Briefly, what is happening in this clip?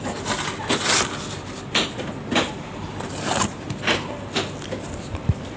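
Small glass fish tanks being handled and shifted on a table: a scattered series of light clicks and knocks.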